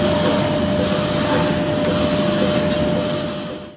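Milking machine running in a cow milking parlour: a steady mechanical hum with one constant tone through it, fading out near the end.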